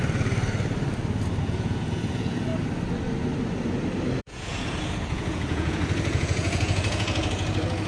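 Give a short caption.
A motor vehicle engine running steadily under outdoor background noise, with indistinct voices.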